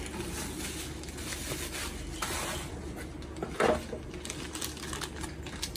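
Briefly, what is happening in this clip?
Plastic packaging, bubble wrap and a clear plastic bag, being handled and unwrapped by hand. It crackles throughout.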